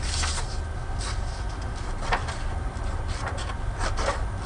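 3D-printed plastic scissors cutting a sheet of paper: faint paper rustle with a few light snips. A sharp click comes right at the start.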